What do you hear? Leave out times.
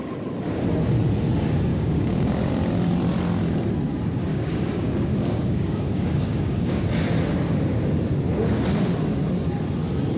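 Dense, loud din of many motorcycle engines running and revving together, with occasional sharper rises in the engine noise.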